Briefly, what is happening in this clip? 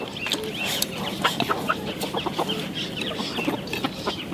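Chickens clucking on and off, mixed with small clicks of chopsticks against a bowl.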